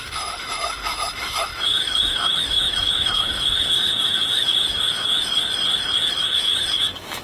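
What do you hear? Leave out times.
Puck sharpening stone worked against a steel axe bit: a few rasping strokes.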